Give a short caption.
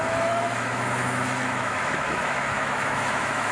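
Dodge Charger SRT Hellcat Redeye's supercharged 6.2-litre V8 running at a steady cruise, a low drone over road and tyre noise.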